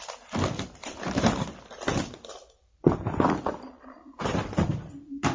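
Rustling and knocking of pencil cases and other small items being picked up and moved about by hand, in irregular bursts with brief pauses.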